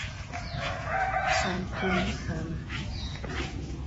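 A rooster crowing once, starting about a second in.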